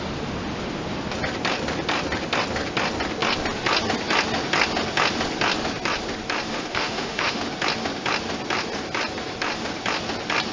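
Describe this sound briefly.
Bindery machine feeding folded signatures, running with a fast, even mechanical clatter.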